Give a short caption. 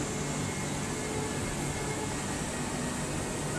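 Rodalies electric commuter train at an underground platform, its equipment humming steadily.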